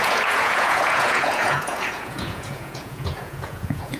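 Audience clapping that dies away over about two and a half seconds, leaving a very quiet stretch with a few scattered claps near the end.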